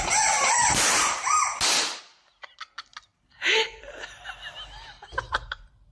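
Chicken clucking and squawking, a quick string of rising-and-falling calls in the first two seconds, followed by a few sharp clicks and one short squawk.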